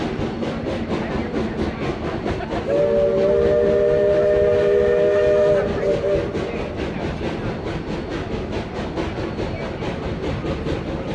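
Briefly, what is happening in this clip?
Steam locomotive on the Georgetown Loop Railroad working uphill.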